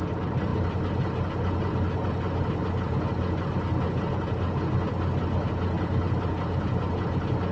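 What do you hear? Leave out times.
Truck engine idling steadily, a low, even drone.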